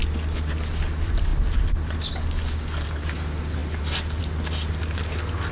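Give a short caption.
Puppies gnawing a large raw meaty bone: irregular clicks and scrapes of teeth on bone.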